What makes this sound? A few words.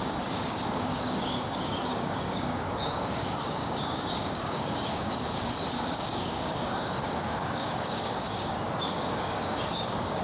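birds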